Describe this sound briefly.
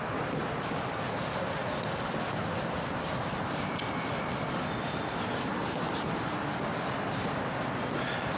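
Whiteboard eraser wiping across a whiteboard in repeated rubbing strokes.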